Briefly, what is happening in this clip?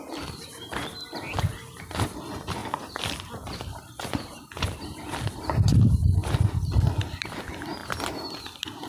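Footsteps crunching irregularly along a dry dirt and leaf-litter forest path, with faint bird chirps.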